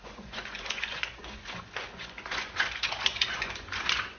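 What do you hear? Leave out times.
Mussels in their shells being stirred in a pot, the shells clicking and clattering against each other and the pot in an irregular run of quick clicks and knocks.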